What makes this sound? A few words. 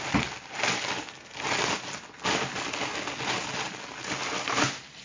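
plastic bag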